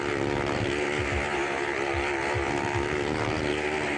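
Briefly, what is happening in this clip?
Motorcycle engine running hard and continuously as it circles the wooden wall of a wall-of-death drum, its pitch wavering up and down.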